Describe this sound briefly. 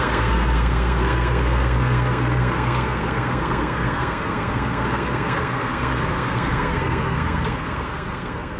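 Metal spoon stirring thick chocolate pudding in a stainless steel pot, with scattered clinks and scrapes against the pot over a steady hiss and low hum.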